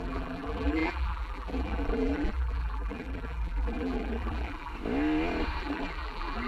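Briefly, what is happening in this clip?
Dirt bike engine running under load on a trail, its pitch rising and falling with the throttle.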